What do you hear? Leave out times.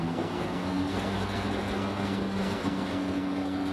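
LDH1360 diesel-hydraulic shunting locomotive's diesel engine running steadily.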